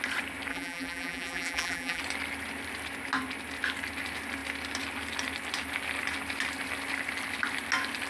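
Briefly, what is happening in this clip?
Food sizzling in a hot pan as it is stir-fried, with a utensil clinking sharply against the pan now and then.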